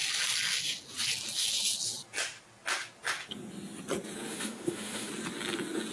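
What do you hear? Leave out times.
Food-preparation handling sounds: thin batter pouring through a steel mesh strainer into a ceramic dish.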